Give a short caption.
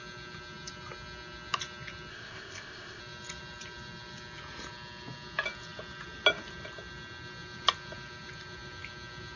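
Eating sounds: wooden spoons tapping and clinking against a glass serving bowl and a plate as soup is scooped, a scatter of short sharp clicks with about five louder ones. Under them runs a steady faint electrical hum.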